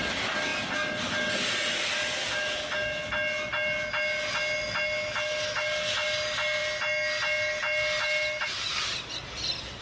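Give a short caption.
Container freight wagons rolling past on the rails.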